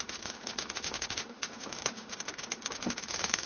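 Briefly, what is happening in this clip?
A hand vegetable peeler scraping over a raw potato: a quick, faint run of short scrapes and clicks as the peel is stripped off stroke after stroke.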